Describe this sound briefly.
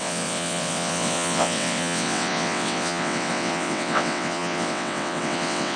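Small motor scooter engine running steadily at low speed.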